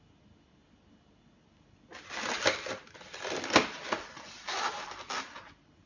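Twisted 360Q latex balloon turtle rubbing against hands as it is squeezed and handled, starting about one and a half seconds in, with a few sharp clicks, the loudest near the middle.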